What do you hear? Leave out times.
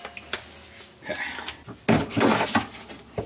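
Metal clinks, knocks and rattles of bolts, nuts and tools against the steel leaf-spring mounting plate under a golf cart as the spring hardware is fitted.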